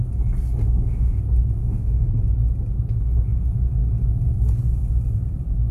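Car driving slowly on a snow-covered street, heard from inside the cabin: a low, steady rumble of engine and road.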